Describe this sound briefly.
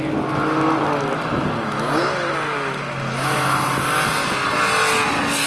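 Racing car engines revving hard as the cars pass, their pitch climbing and dropping again and again as they accelerate and lift off.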